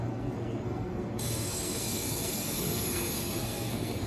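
Hankyu 3300-series electric train standing at the platform, its equipment giving a steady low hum, when compressed air suddenly starts hissing out of its pneumatic system about one and a half seconds in and keeps going.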